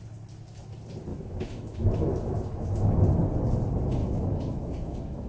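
Steady rain with individual drops striking close by. About one and a half seconds in, a rolling peal of thunder comes in suddenly, swells, and then slowly dies away.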